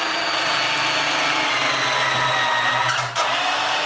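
Cordless drill motor running steadily, with a brief drop-out and restart about three and a half seconds in.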